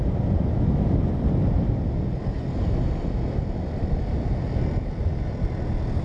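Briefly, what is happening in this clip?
Motorcycle running at road speed with a steady rush of wind and road noise over the mounted camera's microphone.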